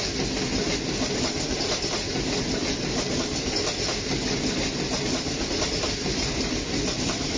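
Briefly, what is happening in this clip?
A diesel-hauled passenger express passing close at speed on the adjacent track: a loud, steady rush of coaches and wheels with rapid clickety-clack.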